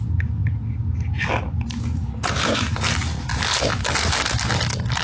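The crinkly purple foil wrapper of a Disney Doorables mystery figure being crumpled and torn open by hand. Dense crackling bursts start about two and a half seconds in, after a few light clicks.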